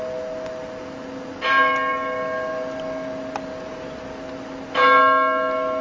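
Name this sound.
bell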